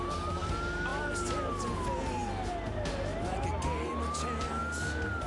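Fire engine siren wailing, one tone sliding slowly up over about two seconds and back down over two, again and again, with the truck's engine running beneath it, heard from inside the cab.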